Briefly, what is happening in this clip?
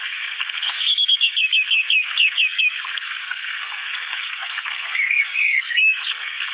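Small birds chirping and singing at intervals over a steady trickle of running water.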